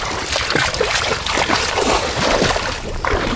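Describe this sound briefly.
Shallow water splashing and sloshing around the legs of someone wading, with irregular splashes as a bamboo polo fish-trap basket is thrust down into the water.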